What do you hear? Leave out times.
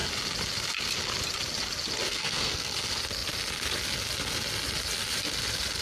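Pork and vegetables sizzling on a wire mesh grill over charcoal, a steady hiss broken by sharp pops and crackles several times.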